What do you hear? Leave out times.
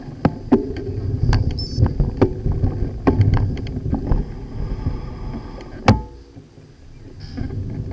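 Bicycle ridden over a bumpy surface, heard through its handlebar-mounted camera: a low tyre rumble with irregular knocks and rattles from the bumps.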